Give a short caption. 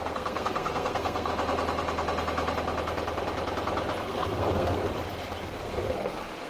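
Milling machine running.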